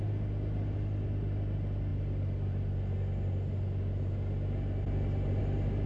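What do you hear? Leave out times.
Steady low drone of a small piston airplane's engine and propeller heard inside the cockpit during a descending approach.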